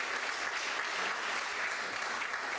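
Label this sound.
applause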